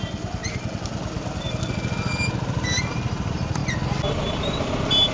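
A vehicle engine idling with a regular low pulse, along with short high chirps and voices in the background.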